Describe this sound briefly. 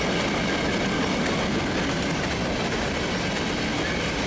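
Empty covered hopper cars of a long freight train rolling past: a steady, loud noise of steel wheels running on the rails.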